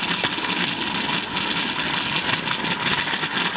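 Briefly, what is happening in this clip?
Model railway camera wagon running along the track.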